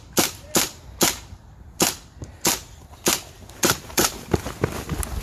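Airsoft guns firing single shots, about a dozen sharp cracks at an uneven rate of around two a second, growing fainter near the end.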